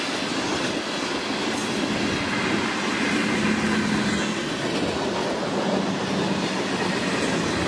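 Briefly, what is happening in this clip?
Florida East Coast Railway freight train rolling past, its cars' wheels clacking over rail joints, with a faint, on-and-off wheel squeal.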